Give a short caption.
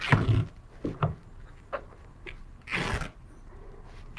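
Fabric packing wrap rustling in four short swishes as it is pulled back off a new plastic kayak, with a few light clicks between them.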